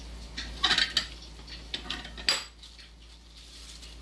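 Kitchen utensils clinking and knocking against cookware: a quick cluster of clinks about a second in and a louder single knock past the halfway point, over a steady low hum.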